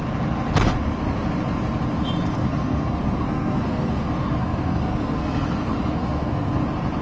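Steady low engine and road rumble of a motor vehicle, with one sharp knock about a second in.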